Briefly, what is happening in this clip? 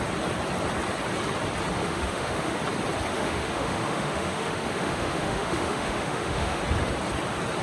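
River rapids rushing steadily over and between boulders: the Río Pacora pouring through a small rocky chute in a continuous, even flow of white water.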